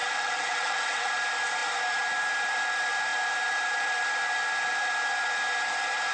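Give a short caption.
Steady, blower-like running noise of workshop machinery with a constant high whine, unchanging throughout.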